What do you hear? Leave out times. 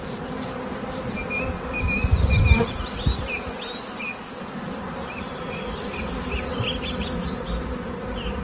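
Honeybees buzzing in flight around an opened hive, a steady faint hum.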